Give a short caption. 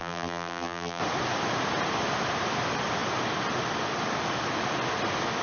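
Steady rain falling, an even hiss with no let-up.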